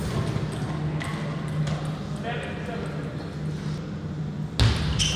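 Table tennis ball clicking off bats and table in quick exchanges, then a voice about halfway through and a single louder knock near the end, over a steady low hum in the hall.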